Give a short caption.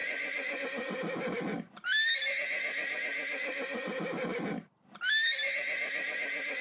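A horse whinnying again and again.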